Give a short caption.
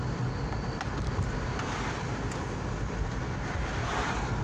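Road and engine noise heard inside a moving car.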